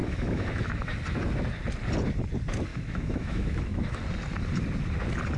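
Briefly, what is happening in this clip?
Wind buffeting the microphone of a mountain bike on a trail ride, over a rumble of tyres rolling on dirt, with scattered clicks and rattles from the bike.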